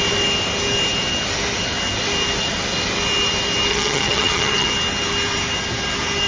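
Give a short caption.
Voroly 12 V handheld car vacuum cleaner running with its brush nozzle on a rubber floor mat: a steady motor whine over the rush of air.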